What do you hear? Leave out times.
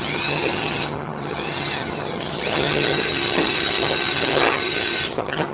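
Electric drill revved in two short bursts, its whine rising each time.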